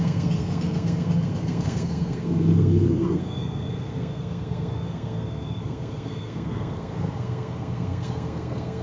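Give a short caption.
MAN NG313 articulated bus's horizontal six-cylinder D2866 LUH turbodiesel idling at a standstill, with the thin whine of its hydraulic cooling fan drifting in pitch.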